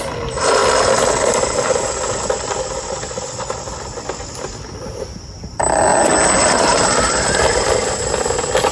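Electric RC car driving on asphalt: a motor and drivetrain whine mixed with tyre noise, dying away. It breaks off suddenly about five and a half seconds in and starts again loud straight after.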